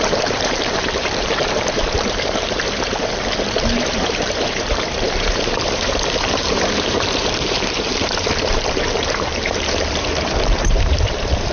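A whole turkey deep frying in a pot of hot oil: a steady sizzle with scattered crackles. A sharp click with a low thump about ten and a half seconds in.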